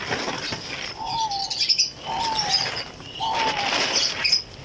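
Caged birds calling: a short, slightly falling call repeated about once a second, with higher chirps and bursts of noise between them.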